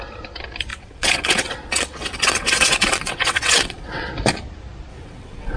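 Small plastic dash-cam mount and its double-sided adhesive tape being handled. A quick run of crackles and clicks lasts about three seconds, then one sharp click comes a little later.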